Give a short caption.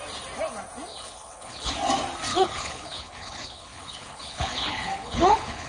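Beluga whales calling above the water: many short rising and falling chirps and squeals.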